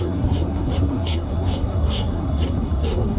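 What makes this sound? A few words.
nut threading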